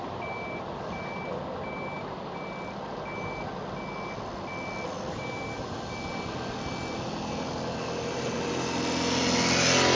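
Heavy truck's reversing alarm beeping steadily at one high pitch, about two beeps a second, over the low running of the diesel engines of race transporter trucks. The engine sound grows louder towards the end and a loud hiss swells up just before the end.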